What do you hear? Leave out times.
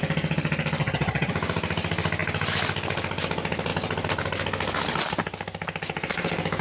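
A small engine running with a rapid pulsing beat.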